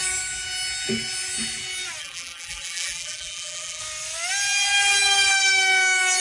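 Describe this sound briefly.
Electric motor of a battery-powered RC model Su-30 jet in flight, a steady high whine.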